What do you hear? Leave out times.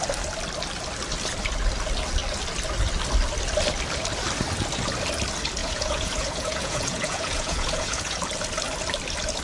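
Spring water spilling from its outlet and splashing into the pool below, a steady close trickling and splashing.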